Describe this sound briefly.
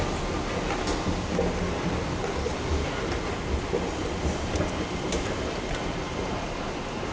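Steady low rumble of a metro station with an escalator running.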